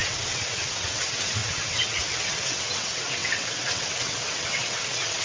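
Steady low hum and hiss of a closed-house broiler barn's ventilation, with a few faint, scattered peeps from a flock of 20-day-old broiler chickens.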